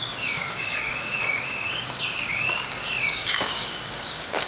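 Campfire with firewood whistling: a faint, thin, wavering high whistle of steam escaping from the burning wood that runs for about three and a half seconds and then fades, followed by two sharp crackles near the end.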